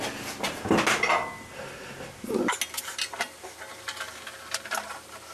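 Thin aluminium sheet being shifted and repositioned in a bead roller, giving light metallic clanks and rattles with the loudest clank about a second in, then a few scattered light ticks.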